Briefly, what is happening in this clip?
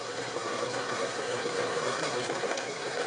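Half-inch twist drill in a milling machine cutting into an aluminum casting, opening up a pilot hole. The machine hums steadily underneath, and a rough, high-pitched cutting noise comes in three stretches.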